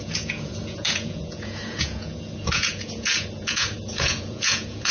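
Hand-twisted spice grinder (mill) crushing chicken seasoning, a few single clicks at first, then from a little under three seconds in a run of short crackling grinding strokes, about three a second.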